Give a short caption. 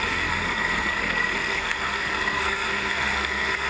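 Cessna 172 Skyhawk engine and propeller running during a runway roll, heard from a camera mounted under the wing, with steady wind rush on the microphone.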